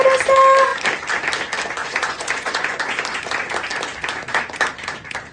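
A singer's held final note ends about half a second in, and a small audience applauds, the clapping fading away near the end.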